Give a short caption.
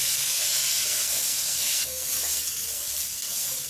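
Shallots, coconut pieces, dried red chillies and whole spices sizzling in a little hot oil in a metal kadai while being stirred with a spatula.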